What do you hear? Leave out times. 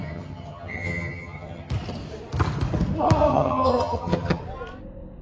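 Volleyball rally in a large sports hall: players shouting calls to each other, with repeated short thuds of the ball being struck.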